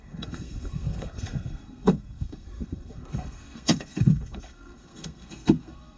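Milwaukee Fuel brushless cordless driver running in short spurts as it drives the mounting screws, with three sharp knocks about two seconds apart.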